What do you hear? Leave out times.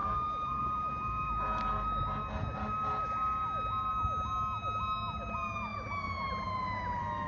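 Fire engine sirens wailing, rising and falling in pitch, with a faster pulsing siren tone underneath. Several harsh horn blasts come in.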